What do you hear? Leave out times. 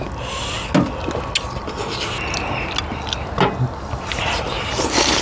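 Eating sounds of people tearing into pork neck bone stew.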